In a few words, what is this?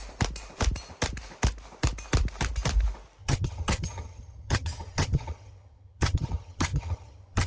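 pistol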